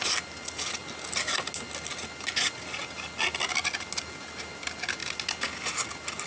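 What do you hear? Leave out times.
Scissors cutting a sheet of paper.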